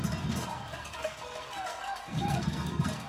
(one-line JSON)
{"title": "Französische Straße, Berlin, Deutschland - sounds of demonstration", "date": "2019-01-19 14:05:00", "description": "Berlin, Französische Straße, sounds of a demonstration against industrial agriculture, and for an ecological agricultural change\n(Sony PCM D50)", "latitude": "52.52", "longitude": "13.40", "altitude": "36", "timezone": "Europe/Berlin"}